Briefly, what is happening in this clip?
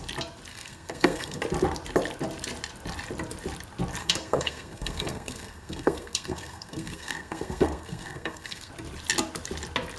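Metal spatula scraping and knocking against a metal pan in irregular strokes, stirring diced winter melon, tomato and green peas being sautéed. A light sizzle runs under the strokes.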